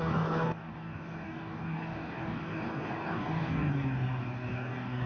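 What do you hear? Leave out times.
Weiss McNair V sweeper running in the orchard, a steady engine hum.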